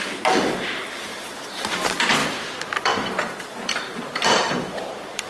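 A socket on a long bar turning the wheel bolts of a VW Variant's rear wheel: irregular metal scraping and rattling with a few sharp clicks.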